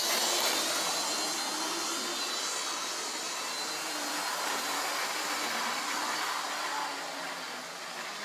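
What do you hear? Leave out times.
Two Lima model Class 47 diesel locomotives running round a model railway layout.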